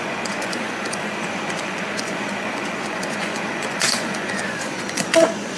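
Keys being typed on a Dell Latitude C640 laptop keyboard: faint, scattered key clicks with one sharper press about three and a half seconds in, then a brief tone near the end.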